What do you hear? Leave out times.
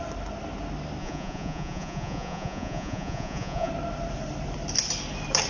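Handling noise from a heated ferrite-core SMPS transformer wrapped in tissue paper, with a knife at hand.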